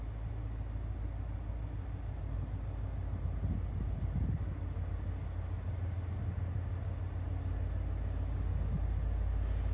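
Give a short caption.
Diesel engines of a Trenitalia Minuetto diesel multiple unit running with a steady low drone as the train rolls slowly past.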